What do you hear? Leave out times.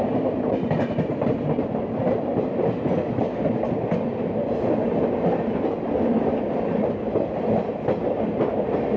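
Passenger train of ICF coaches running along the rails, a steady rumble with scattered sharp wheel clicks, heard from aboard the train.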